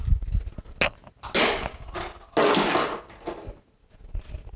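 Handling noises: a few low bumps, a sharp click about a second in, then two longer rustles.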